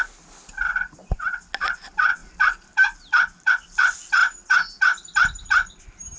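A long, even run of turkey yelps, about three notes a second and some sixteen in all, stopping about five and a half seconds in. A single low knock comes near the start of the run.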